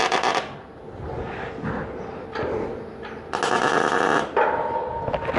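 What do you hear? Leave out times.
Electric arc welding.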